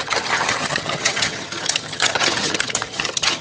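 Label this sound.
plastic bag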